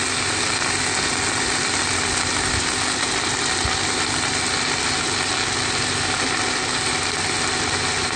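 Freshly washed pak wan (sweet leaf) leaves frying in hot oil with garlic and chili in a pan, a steady sizzle.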